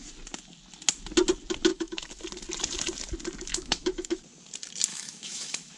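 Chopped potatoes and vegetables tipped from a bowl into a metal camp cauldron, the pieces knocking and rattling against the metal in a quick clatter that lasts about three seconds, followed by a few lighter clicks.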